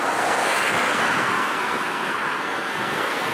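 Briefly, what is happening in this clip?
Road traffic: cars driving past on a city avenue, their tyre and engine noise swelling and fading as each one goes by. No siren is heard.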